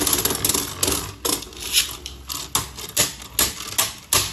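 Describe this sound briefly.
Two Hasbro Beyblade Burst spinning tops battling in a plastic stadium, with a whirring hiss and repeated sharp, irregular clacks as they collide.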